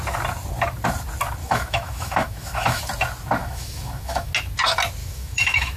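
Hard plastic parts of a 1980s MB Bigtrak toy's body being handled and pried by hand: irregular light clicks and taps, with a sharper click near the end, as the casing is worked apart.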